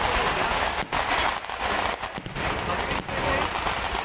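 Festival fireworks going off in a rapid, continuous barrage of bangs and crackling.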